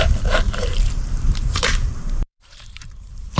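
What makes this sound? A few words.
knocking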